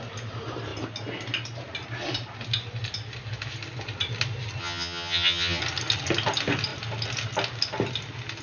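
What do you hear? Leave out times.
Spinach pakoras frying in hot oil in a kadai, with scattered crackles and sizzles throughout, over a steady low hum.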